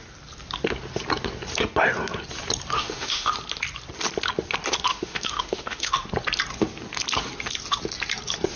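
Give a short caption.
Close-miked wet mouth sounds from sucking and licking a rainbow candy cane: a dense run of quick clicks, smacks and slurps with bites on the candy.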